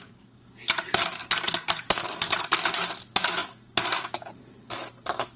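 Hard plastic LEGO bricks and minifigures clicking and clattering as they are handled: a quick run of clacks starting about a second in, then a few single clicks.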